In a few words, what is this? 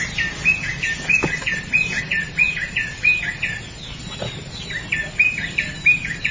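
bird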